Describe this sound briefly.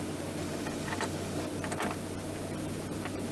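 Steady rush of wind and water aboard a small sailboat under sail, with a low steady hum underneath and a few short, sharp clicks.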